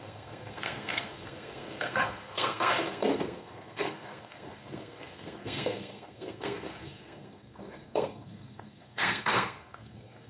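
Metal spoon scraping and clinking against an aluminium wok while stirring a simmering stew: a run of uneven scrapes and knocks, with two sharp, louder knocks close together near the end.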